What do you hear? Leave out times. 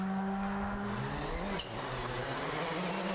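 Rally cars at full speed on gravel: engines revving hard and shifting up through the gears in quick steps, with stretches of revving up and down between shifts, over a constant noise of tyres on loose gravel.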